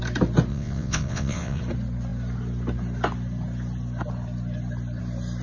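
A few light clicks and knocks from the plastic case of a scan tool and its bagged accessories being handled, over a steady low hum.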